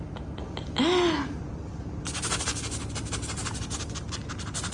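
A short breathy sigh-like voice sound about a second in. Then, from about two seconds in, a dense run of fine rapid scratching and rustling.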